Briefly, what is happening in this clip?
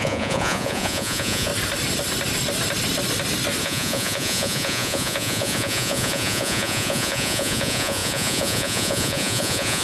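An old engine running with a steady rhythm of sharp knocks.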